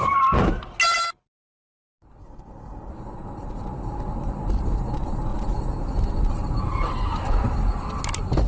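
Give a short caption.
Dashcam audio from a moving car: steady engine and road noise with several sharp knocks.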